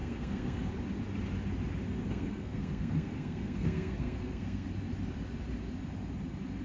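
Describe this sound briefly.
Freight train of loaded tank cars rumbling away on the rails.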